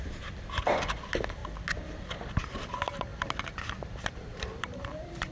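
A scattered run of sharp clicks and light metal clinks, thickest in the middle, as a loaded barbell's plates and collars are handled and adjusted on a rubber gym floor.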